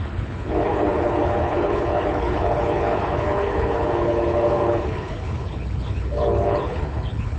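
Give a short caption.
Amtrak diesel passenger locomotive's horn, heard from well ahead of the train, sounding the grade-crossing signal: two long blasts, a short one.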